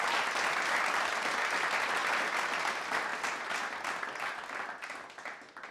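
Theatre audience applauding: dense, steady clapping from a large crowd that fades away over the last few seconds.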